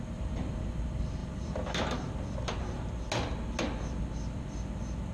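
Five short, sharp knocks and clicks between about one and a half and three and a half seconds in, over a steady low hum.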